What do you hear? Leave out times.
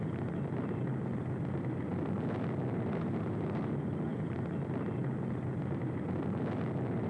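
Saturn V first stage's five F-1 rocket engines firing at launch.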